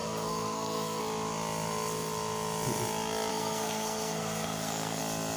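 Battery-powered knapsack sprayer's pump motor humming steadily while spraying.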